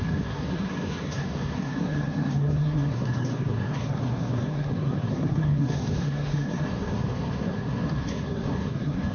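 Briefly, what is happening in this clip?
Cabin sound of a Volgabus 5270G2 city bus on the move.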